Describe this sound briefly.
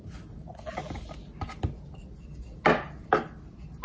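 Wooden rolling pin rolling a ball of dough flat into a wrapper on a wooden cutting board.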